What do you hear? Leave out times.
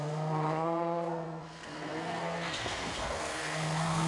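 Ford Focus RS WRC rally car's turbocharged four-cylinder engine running hard, held at high revs with a few brief drops in pitch as it passes at speed on gravel.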